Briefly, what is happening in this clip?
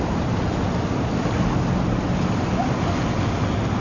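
Steady rushing noise of wind and the swollen, fast-moving river.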